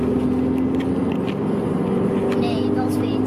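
Steady drone of a car's engine and road noise heard from inside the cabin while driving, with an even hum and no sudden changes.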